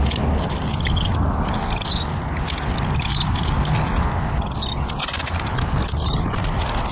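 Masking tape being worked onto a motorcycle wheel, with soft handling scrapes and one short, loud rip about five seconds in as tape is pulled off the roll. A bird calls several times in the background.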